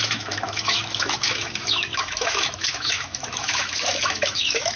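Hands swishing and splashing a cloth handkerchief about in a plastic bucket of water, rinsing the soap out of it, in irregular sloshes and drips.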